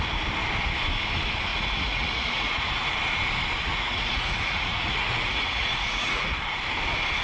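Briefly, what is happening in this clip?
Steady rush of wind over the microphone, mixed with the roll of inline-skate wheels on asphalt at downhill speed.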